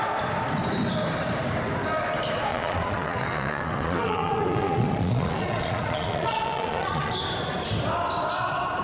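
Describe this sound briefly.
Basketball game in a gym: a ball bouncing on the hardwood court and players' footwork amid steady crowd voices and shouting, echoing in the large hall.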